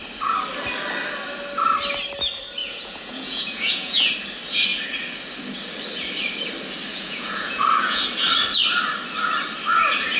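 Several small birds chirping and calling over steady outdoor background noise, with the chirps coming thicker in the second half.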